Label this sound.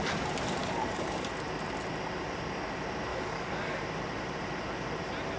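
traffic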